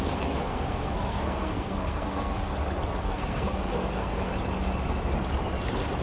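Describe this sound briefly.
Steady rush of a creek's fast, churning current where it pours out below a culvert.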